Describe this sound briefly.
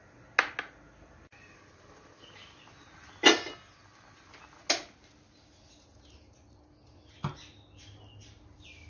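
Four sharp knocks of kitchenware.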